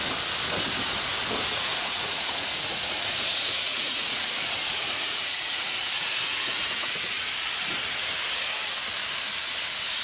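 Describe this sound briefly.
Express steam locomotive 03 1010, a three-cylinder DR class 03.10, venting steam with a loud, steady hiss from its open cylinder drain cocks.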